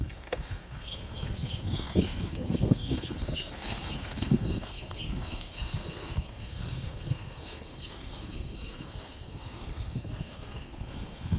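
Mountain bike rattling and knocking over a rough dirt trail, with tyre rumble and irregular thumps from roots and bumps, picked up by a camera mounted on the moving bike. A steady high thin whine runs underneath.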